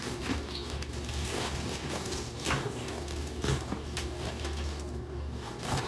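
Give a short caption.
Close-up eating sounds: chewing and handling of roast chicken and food on plates, with light crinkling and a few sharp clicks and taps, over a steady low hum.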